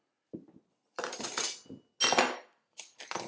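Small hand tools (pencils, a square, a pocket rule) being set down one after another on a workbench top: a run of about four clinks and clatters, the loudest in the middle.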